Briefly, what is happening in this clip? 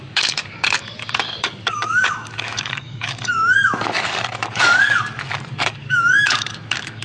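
Dry multani mitti (fuller's earth) chunks cracking and crumbling as hands break and stir them in a cardboard box, with sharp snaps.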